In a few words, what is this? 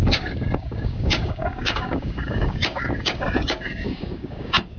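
knife stabbing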